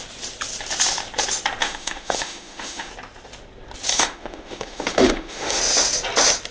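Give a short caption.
Plastic bubble-wrap packaging being crinkled and torn open by hand, in irregular bursts with short pauses and a few sharp clicks.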